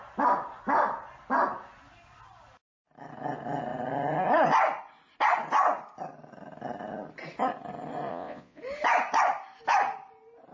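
A dog barking in bursts: several quick barks at the start, a longer drawn-out call rising in pitch around the middle, then more barks near the end.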